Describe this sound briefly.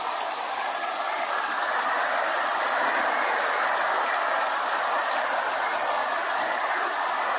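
Steady heavy rain.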